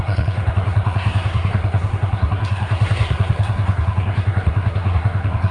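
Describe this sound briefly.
A small engine running steadily at an even idle, a low throb with a fast regular pulse.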